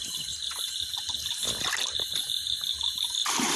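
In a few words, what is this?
cast net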